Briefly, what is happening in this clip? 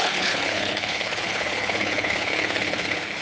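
A Sawzall reciprocating saw running continuously, its blade slipped under a cabinet support and cutting through the old screws that hold it down.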